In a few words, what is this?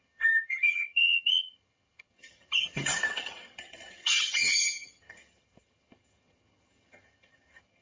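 parrot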